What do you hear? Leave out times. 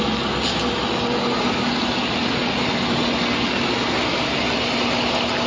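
Tow truck's engine idling with a steady, even hum.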